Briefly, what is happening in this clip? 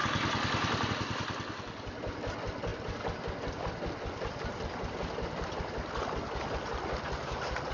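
Two-wheel hand tractor's single-cylinder diesel engine running steadily with a fast, even chugging while it ploughs a flooded rice paddy.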